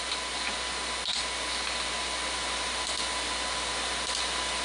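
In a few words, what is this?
computer mouse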